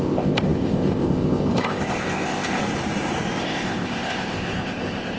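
Britten-Norman BN-2 Islander's engines and propellers heard from inside the cabin as a steady drone during the landing roll-out, with a few rattles and a sharp knock about one and a half seconds in from the airframe on the runway.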